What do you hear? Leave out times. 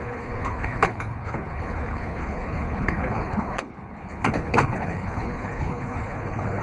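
Metal latches and doors of a truck's steel utility-body compartments being worked: a handful of sharp clicks and clanks.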